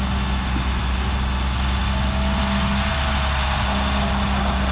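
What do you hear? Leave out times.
2006 Hyundai Robex 450LC-7 hydraulic excavator's six-cylinder diesel engine running steadily under load, with the whine of its hydraulic pumps as the boom, arm and bucket are worked and the upper structure swings.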